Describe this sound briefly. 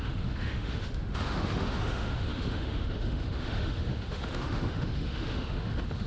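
Wind rushing over the microphone of a mountain bike rider going down a dirt trail, a steady heavy rumble mixed with tyre noise and short rattles from the bike over the ground.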